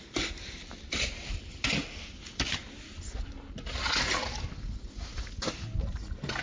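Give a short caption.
Steel shovel knocking and scraping against a metal wheelbarrow pan while cement is mixed in it.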